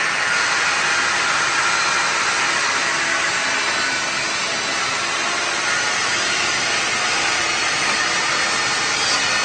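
A steady whir of a motor with rushing air, with no change in pitch or load.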